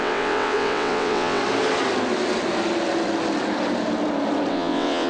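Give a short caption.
Several race trucks' engines running together around the oval, their overlapping pitches slowly rising and falling as they go through the turns and straights.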